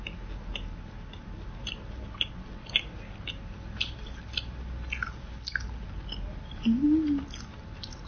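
Close-miked chewing of chewy tteokbokki rice cakes, with many small wet mouth clicks. A short, low hum rising and falling in pitch, about seven seconds in, is the loudest moment.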